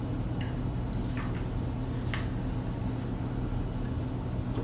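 Steady low hum of a room air conditioner, with a few soft clicks of a fork against a plate.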